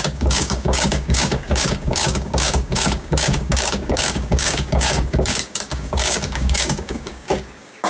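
Socket ratchet clicking in quick repeated strokes, about three or four a second, as a freed 10 mm bleed nipple is unscrewed from a motorcycle brake caliper. The strokes stop about seven seconds in, and two separate clicks follow near the end.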